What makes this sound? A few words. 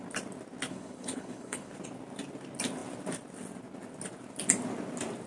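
chewing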